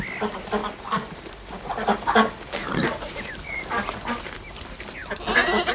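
Farmyard animals calling, goats bleating among them, in short separate calls that come thicker near the end.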